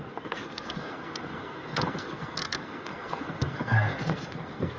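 A handful of light, scattered clicks and taps from hands working on parts and wiring under a pickup's dashboard, with a brief low murmur of a voice about three and a half seconds in.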